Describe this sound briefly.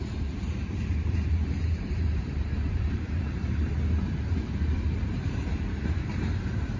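Norfolk Southern freight cars, mostly covered hoppers, rolling slowly past with a steady low rumble of wheels on rail.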